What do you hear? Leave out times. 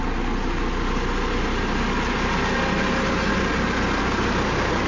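Dynapac CC522 tandem-drum asphalt roller running steadily as it rolls over fresh asphalt, its engine giving an even, unchanging hum.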